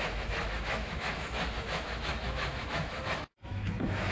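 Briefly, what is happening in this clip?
Metal sheer yakh drum turned back and forth by hand in its bed of crushed ice, making a steady rhythmic rasping as it grinds against the ice.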